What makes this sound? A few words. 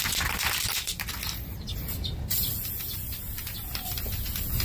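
rustling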